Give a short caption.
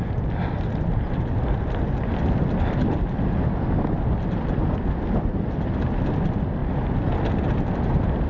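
Heavy wind buffeting a helmet-mounted camera's microphone while a bicycle rolls quickly down a dirt trail, with tyre rumble and scattered small rattles and clicks from the bumps.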